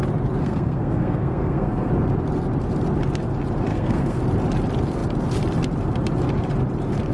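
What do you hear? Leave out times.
Steady cabin drone of an Airbus A330-900neo in cruise: the Rolls-Royce Trent 7000 engines and airflow heard inside the passenger cabin as a constant low hum.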